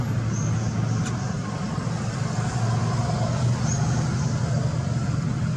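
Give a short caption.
Steady low background rumble, with four faint, short high-pitched chirps spread through it.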